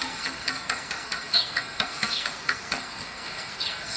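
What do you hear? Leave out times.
Fingertips rubbing wet paint across a stretched canvas in quick back-and-forth strokes.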